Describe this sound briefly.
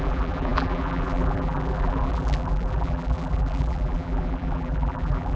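Steady rumble of road traffic and street noise, swelling and fading a little, with a few faint clicks.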